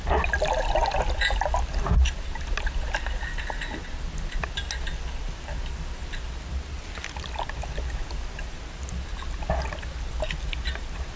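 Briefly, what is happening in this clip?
Muffled water sound picked up by an underwater camera in its housing: a steady low rumble of moving water with scattered small clicks.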